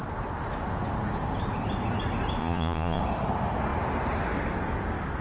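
Steady rumble of distant road traffic, swelling a little in the middle as a vehicle passes. A bird gives a run of five or six short, evenly repeated chirps about two seconds in.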